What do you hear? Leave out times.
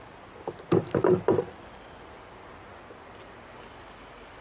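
Wire cutters snipping the ends of chicken wire: a few faint clicks.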